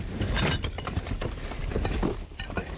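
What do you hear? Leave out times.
Gloved hands rummaging through rubbish in a dumpster: a busy run of rustling and clattering as plastic, paper, cardboard and containers are shifted about, with a steady low rumble underneath.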